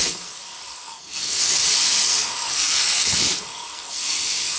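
Donkin marine steam steering engine hissing steam as it runs in response to the control wheel, the hiss cutting off twice for about a second and then resuming. Each cut-off is the engine stopping as its screw-driven valve returns to centre and shuts off the steam.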